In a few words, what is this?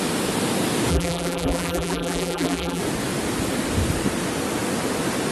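gas stove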